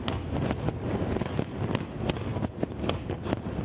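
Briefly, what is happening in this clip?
Fireworks display: aerial shells bursting one after another in a dense, unbroken run of bangs.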